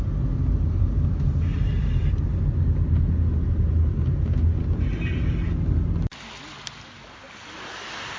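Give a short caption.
Steady low rumble of a car's engine and tyres heard from inside the cabin while driving.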